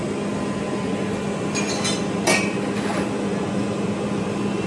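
A few light metallic clinks about two seconds in, as steel exhaust tips and fittings are handled at a workbench, over a steady low workshop hum.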